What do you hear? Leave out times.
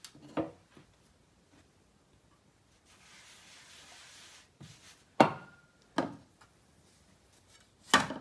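Roti-making sounds from a wooden rolling pin and dough on a floured board: a few scattered knocks.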